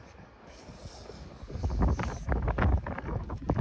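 Wind buffeting a phone's microphone, a low uneven rumble that swells into loud gusts about halfway through.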